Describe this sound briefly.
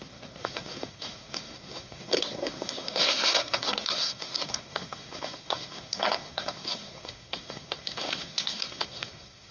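A sheet of paper being folded by hand.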